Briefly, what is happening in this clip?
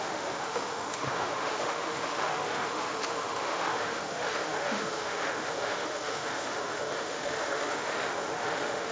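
Hand-held butane blowtorch hissing steadily as its flame sears sauced meat skewers in a foil tray on a grill.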